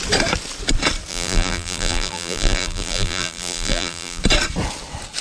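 Long-handled shovel stabbing and scraping into dry, hard-packed soil and corn stubble. It digs out a metal-detector target with repeated crunching strokes, about two a second.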